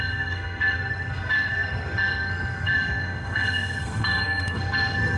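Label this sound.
commuter train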